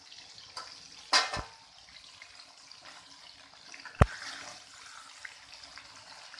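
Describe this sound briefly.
Chicken pieces simmering in sauce in a steel wok with a steady hiss.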